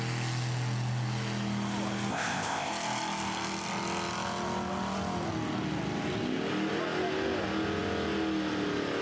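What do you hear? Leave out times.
Two drag cars, a 1973 Plymouth Duster and a 1968 Chevy pickup, idle with a heavy rumble on the starting line.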